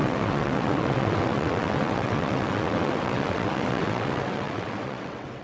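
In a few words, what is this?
ambient noise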